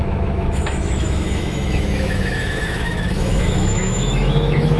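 Forklift engine running under load while it lifts a heavy block on a chain hook slung from a fork-mounted lifting jib. A thin high whine sits over the steady rumble, and the engine note rises near the end.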